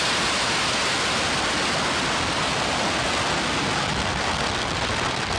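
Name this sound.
rocket engine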